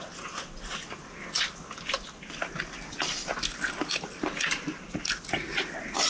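Something being chewed and bitten: irregular crisp crunches, a few a second, the loudest near the end.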